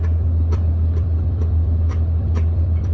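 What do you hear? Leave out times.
Crunchy close-up chewing of a raw green chili pepper.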